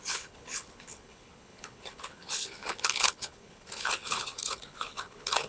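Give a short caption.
Thin stamped tissue paper being torn by hand along a line wetted with a brush, which makes it tear easily.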